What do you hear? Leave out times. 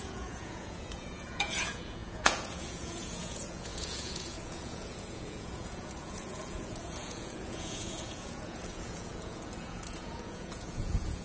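A flatbread frying in ghee on a hot griddle, sizzling steadily. A steel spatula scrapes and taps against the griddle a few times.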